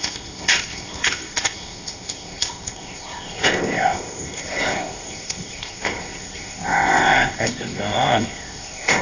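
Metal grill tongs clicking and clacking against a gas grill's grate while turning bratwursts, several sharp clicks with two loud clacks about half a second in. In the second half come a few short wordless vocal sounds, rising and falling in pitch.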